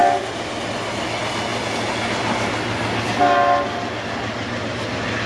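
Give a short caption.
Amtrak passenger train's locomotive horn sounding a multi-note chord.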